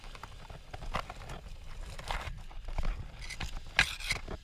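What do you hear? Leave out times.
Dry leaves and twigs crinkling, crackling and rustling as hands crumple and arrange them into a fire lay, close to a wrist-mounted camera's microphone, with low handling rumble. The rustling comes in louder spells, and there are many short crackles throughout.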